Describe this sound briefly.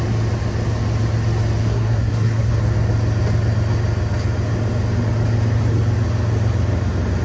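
Engine running steadily at one speed: a strong, even low hum that holds its pitch throughout.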